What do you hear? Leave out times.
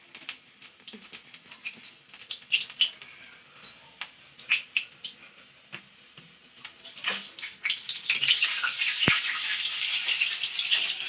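Soft taps and clicks of hands pressing and shaping stuffed puri dough.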